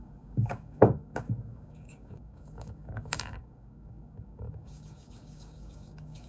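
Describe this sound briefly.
Small objects knocked and set down on a desk: three or four light knocks.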